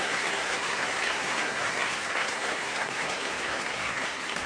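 Audience applauding steadily, the clapping thinning slightly near the end.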